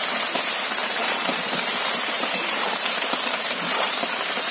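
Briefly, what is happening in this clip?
Chicken pieces, onion and capsicum in spice paste sizzling steadily in an aluminium kadai while a metal spatula stirs them.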